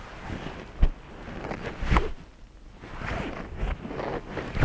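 A jacket rustling as a man moves his arms and hands to sign, with a few soft thumps, the loudest near the end.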